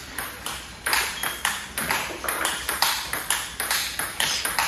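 Table tennis balls clicking sharply against tables and paddles in a quick, uneven run of about four or five clicks a second, starting about a second in.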